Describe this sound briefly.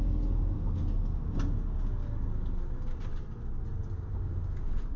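Bus engine running and road noise heard inside the cabin while driving, the engine pitch rising and falling a few times.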